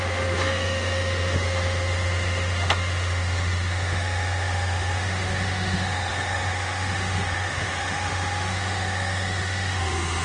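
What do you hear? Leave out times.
Ransomes AR 250 ride-on rotary mower's engine running steadily.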